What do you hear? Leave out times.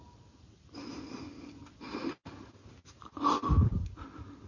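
A person breathing audibly close to the microphone, four or so soft breaths.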